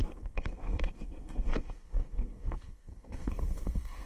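A quick run of sharp clicks and knocks, thickest in the first two seconds, then softer rubbing: the camera being handled and carried up to a hanging dial luggage scale.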